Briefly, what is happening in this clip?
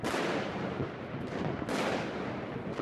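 Aerial fireworks exploding overhead.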